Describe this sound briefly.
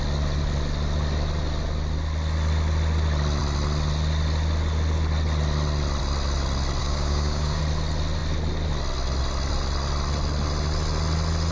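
Heavy diesel tractor engine sound running steadily under load.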